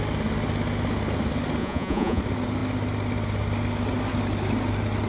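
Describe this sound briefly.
JCB 205 crawler excavator's diesel engine running steadily under working load as the machine digs soil and swings its bucket.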